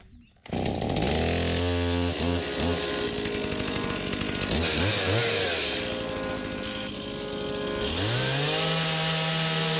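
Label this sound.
chainsaw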